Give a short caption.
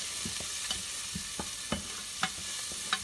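Chopped onion and garlic sizzling in olive oil in a stainless steel pot, stirred with a wooden spoon.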